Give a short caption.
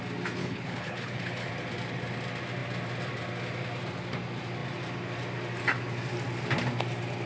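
A steady low mechanical hum with a few scattered knocks and clicks.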